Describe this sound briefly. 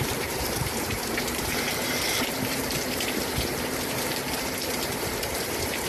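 Heavy downpour during a thunderstorm: a steady hiss of rain with the patter of many drops.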